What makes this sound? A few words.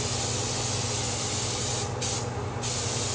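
spray gun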